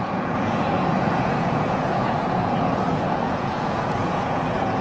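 Diesel engine of an aviation fuel tanker truck running steadily as the truck creeps slowly up to a parked aircraft.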